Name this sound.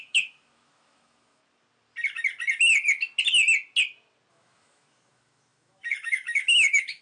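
thrush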